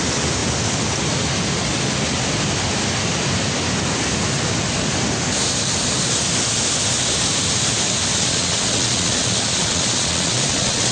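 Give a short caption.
Muddy floodwater rushing over rocks and a broad waterfall pouring over a rock ledge.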